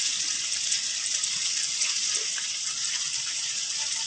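Avocado caterpillars frying in oil in a wok over a wood fire, the oil sizzling with a steady hiss.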